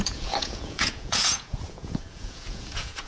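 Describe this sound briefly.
Metal hand tools clinking and clattering in a toolbox tray as it is handled and lifted out.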